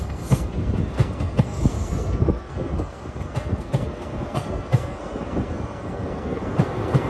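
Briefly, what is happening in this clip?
ScotRail HST (Mark 3 coaches behind a Class 43 diesel power car) running past along a platform: a steady rumble of coach wheels with many sharp clicks over the rail joints.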